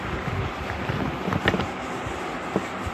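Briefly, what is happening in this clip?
Steady background hiss and hum, with soft rustling and a few sharp taps and clicks, about half a dozen in all, as a fabric item and a plush toy are handled close to a phone microphone.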